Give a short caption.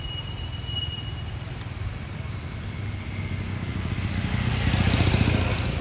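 Motor vehicle engines running nearby as a steady low rumble.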